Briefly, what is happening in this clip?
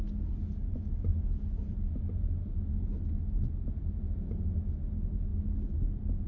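Steady low rumble of road and tyre noise from a car driving at expressway speed, heard inside the cabin, with a few faint clicks scattered through it.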